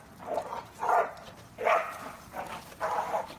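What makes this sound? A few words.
dog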